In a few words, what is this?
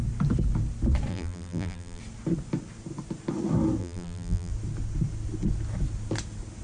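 cordless drill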